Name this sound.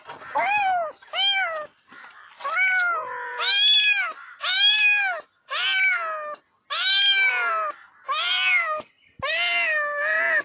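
cat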